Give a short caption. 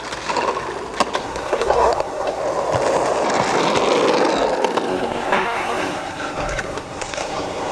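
Skateboard wheels rolling over pavement, a continuous rough rolling noise.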